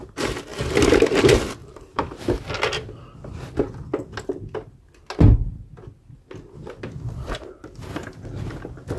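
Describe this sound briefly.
Handling noise as a flat-screen monitor is picked up and turned over by hand: irregular rustling and scraping of its plastic casing and cord.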